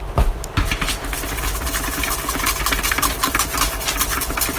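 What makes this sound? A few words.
paper slips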